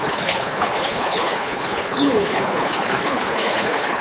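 Small birds chirping repeatedly in short high calls over a steady background murmur from a crowd of spectators.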